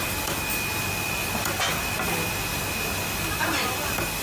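Fish being chopped with a heavy cleaver on a wooden chopping block: four sharp, separate strikes spread over a few seconds. A faint steady high whine runs underneath.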